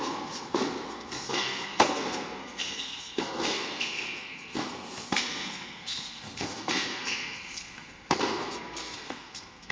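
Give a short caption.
Tennis balls struck by rackets and bouncing on an indoor hard court during a baseline rally.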